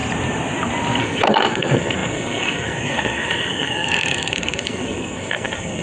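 A short cluster of sharp knocks on the small wooden boat about one and a half seconds in, then a few faint clicks, over steady outdoor background noise.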